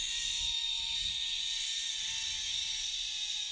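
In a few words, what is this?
zipline trolley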